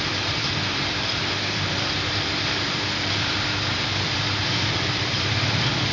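Steady hum and hiss of an induction annealing machine heating the bend of a carbon-steel U-bend pipe, with a low steady drone under it.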